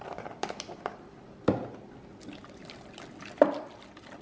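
Silicone whisk beating wet flour-and-almond-milk batter in a glass mixing bowl: wet sloshing and slapping with small clicks, and two louder knocks about one and a half and three and a half seconds in.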